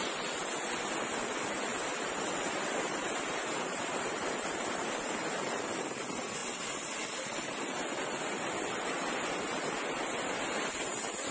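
Table band sawmill ripping a long, old weathered wooden beam lengthwise: a steady, noisy rasp of the blade cutting through the wood, easing slightly near the end as the cut runs out.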